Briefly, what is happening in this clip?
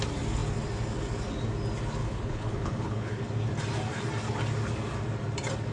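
Flat spatula stirring and turning marinated mutton in a non-stick kadai.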